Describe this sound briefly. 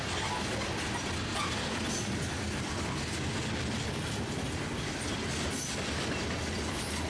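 Freight train cars rolling past at close range: a steady rumble of wheels on rail.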